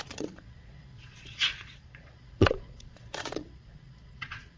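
Short kitchen handling sounds as onion goes into a slow cooker: a few brief rustles and knocks, with one dull thud about two and a half seconds in.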